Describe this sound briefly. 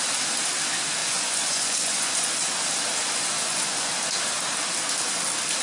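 Heavy rain falling steadily.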